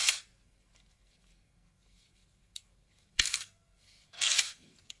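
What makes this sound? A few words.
camera motor drive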